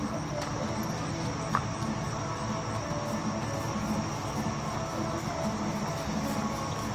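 Crickets chirping in a steady, high chorus.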